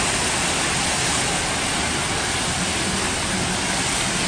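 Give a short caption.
Heavy rain falling, a dense, even hiss that holds steady throughout.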